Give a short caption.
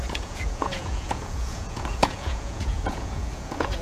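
Tennis balls struck by rackets: sharp pops at irregular intervals, some close and some from other players further off, over a steady low rumble, with a brief voice in the background.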